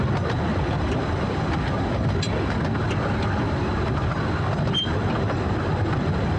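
Open passenger carriages of a 15-inch-gauge miniature railway running along the track: a steady rumble of wheels on rail, with occasional sharp clicks.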